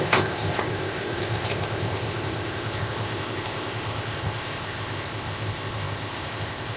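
Stovetop cooking of chicken and potatoes in a stainless wok: a steady low hum with a soft hiss. It opens with a couple of light knocks of a wooden spatula on the pan.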